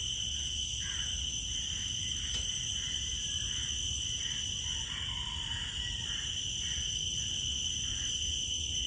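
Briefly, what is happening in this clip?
Steady chorus of insects: a high continuous drone at several pitches.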